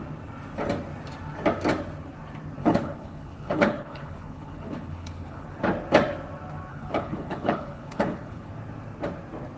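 A budgerigar pecking and biting at pea shoots held in a plastic clip on the wire cage: irregular sharp clicks and snaps, about a dozen, some in quick pairs, the loudest a little past the middle.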